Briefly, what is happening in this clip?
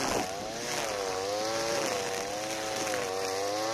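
Alpina Star 55DP petrol brushcutter's two-stroke engine running low.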